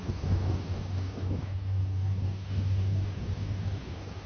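Motorboat under way, its engine a steady low drone, with wind buffeting the microphone.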